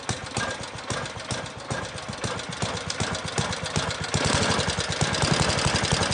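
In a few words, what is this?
small engine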